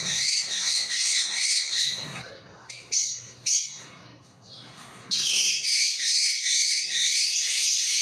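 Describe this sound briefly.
A room full of caged lovebirds chirping rapidly and continuously in long stretches.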